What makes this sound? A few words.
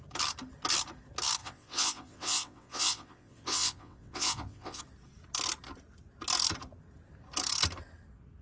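ratchet wrench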